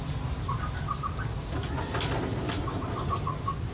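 Two short runs of quick chirping calls, about five notes each, over a steady low rumble, with a single click between them.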